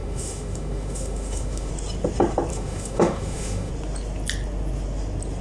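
A person eating with their hands: faint chewing, with a few short mouth smacks a little before the middle and a soft click shortly after, over a low steady hum.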